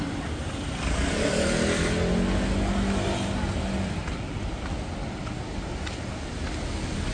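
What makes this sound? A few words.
vehicle engine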